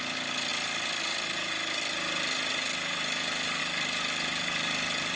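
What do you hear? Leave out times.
Wilesco D24 model steam engine running fast, belt-driving a small stepper-motor generator: a steady mechanical run with a continuous whine.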